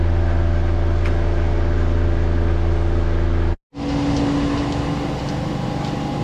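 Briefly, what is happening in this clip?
Steady mechanical hum of barn machinery, a low drone with several steady tones.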